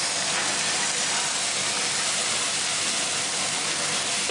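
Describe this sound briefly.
Food sizzling and hissing in a hot wok as it is stir-fried.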